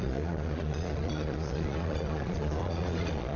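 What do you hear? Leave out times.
Murmur of many people talking at once in a large banquet hall, with scattered small clinks and clatter, over a steady low hum.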